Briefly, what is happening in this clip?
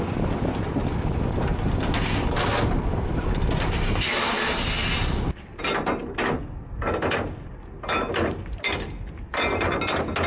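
Semi-truck running with a steady rumble.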